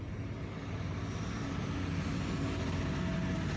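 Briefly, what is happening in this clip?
Wind buffeting the microphone.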